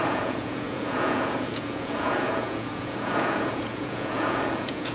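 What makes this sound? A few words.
machine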